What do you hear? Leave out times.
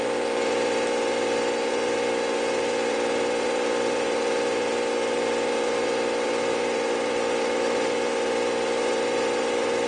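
Surface grinder running with a steady motor hum made of several tones.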